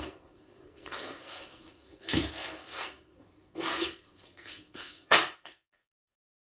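Polystyrene packing peanuts and cardboard rustling and scraping as a boxed model locomotive is lifted out of a packed carton: a handful of short, irregular rustles and scrapes. About a second of dead silence near the end.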